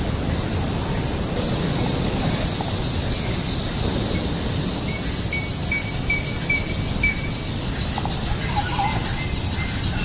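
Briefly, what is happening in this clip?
Rainforest insects keeping up a steady high-pitched drone, with scattered short bird chirps over a low rumble of background noise. The ambience changes abruptly a few times.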